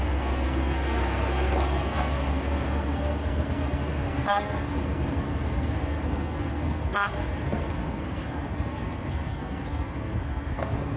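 Diesel engines of Mack concrete mixer trucks running as they drive past and pull away, with two short horn toots about two and a half seconds apart near the middle.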